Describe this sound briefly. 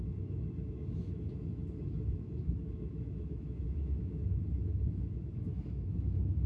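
Train in motion: a steady low rumble, with a few faint clicks scattered through it.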